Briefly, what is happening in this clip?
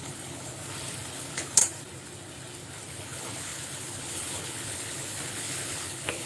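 Rice, red lentils and vegetables stir-frying in a frying pan: a steady sizzle with a spatula scraping and knocking against the pan.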